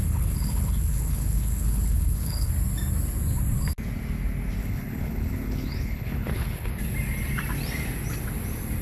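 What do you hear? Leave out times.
Rural outdoor ambience: a steady high insect drone with short, repeated bird chirps over a low rumble.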